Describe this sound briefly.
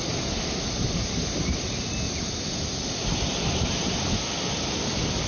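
Sea waves breaking on rocks and washing up a sandy shore in a steady surf noise, with wind buffeting the microphone.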